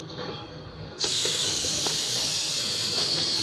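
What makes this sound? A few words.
whistle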